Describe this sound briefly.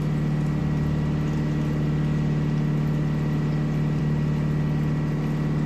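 Steady, loud hum of motor-driven sewage treatment plant machinery running.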